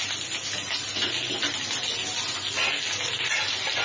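Oil sizzling in a pan with shallots, dried red chillies and urad dal frying in it: a steady hiss with a few sharp pops, the loudest about three and a half seconds in.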